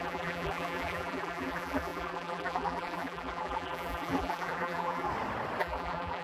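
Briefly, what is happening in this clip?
Steady outdoor rushing noise, with wind buffeting the microphone of a handheld phone and a low rumble beneath.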